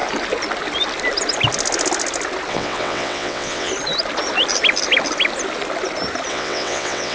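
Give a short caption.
A stream running steadily.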